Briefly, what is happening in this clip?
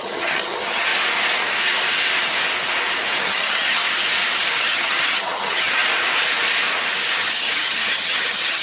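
Propane forge burner running with a steady low rush.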